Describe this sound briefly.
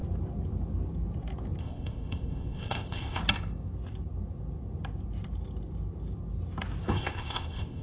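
Hands handling paper sheets close to the microphone.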